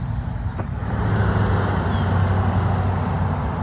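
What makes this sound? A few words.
outdoor ambience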